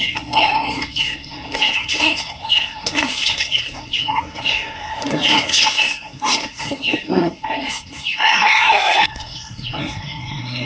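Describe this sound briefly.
Chickens clucking in short, repeated calls.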